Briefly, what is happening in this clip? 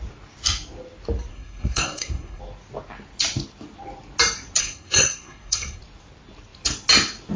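Metal spoon and fork clinking and scraping on a ceramic plate while eating, in many short irregular strokes.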